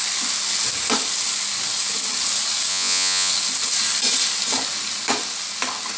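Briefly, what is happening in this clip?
Tomato gojju frying in oil in a non-stick pan, sizzling steadily as a metal ladle stirs it, with sharp clicks and scrapes now and then where the ladle knocks against the pan.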